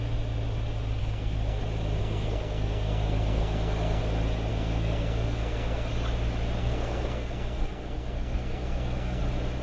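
Motorcycle engine running steadily at a constant road speed, its pitch unchanging, under a continuous rush of wind and road noise.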